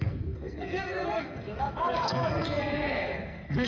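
Basketball being dribbled on a hardwood gym floor, the bounces echoing in the large hall, with players' voices calling across the court.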